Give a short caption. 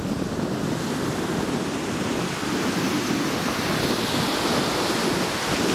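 Surf breaking and washing up a sandy beach, with wind buffeting the microphone in a steady low rumble.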